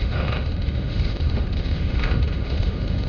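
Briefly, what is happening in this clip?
Bicycle ride heard from a bike-mounted camera: a steady low rumble of wind on the microphone and tyres rolling on pavement, with brief rattles and knocks scattered through as the bike goes over bumps.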